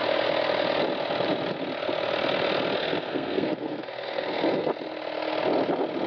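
A vintage tractor's engine running steadily, its level shifting a few times.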